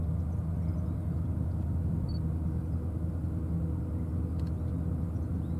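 Distant diesel locomotives hauling a loaded narrow-gauge grain train, heard as a steady low engine drone.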